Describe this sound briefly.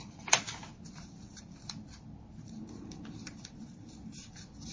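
Sheet of origami paper rustling and being creased under the fingers as a corner is folded inward, in faint short scratchy strokes.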